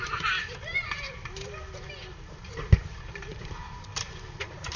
Fisksätra Allé - Samedi midi à l'air de jeu
Svealand, Sverige, 4 May 2013, 14:01